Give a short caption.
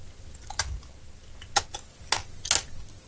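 A handful of sharp clicks and taps from a laptop's plastic case and parts being handled during disassembly.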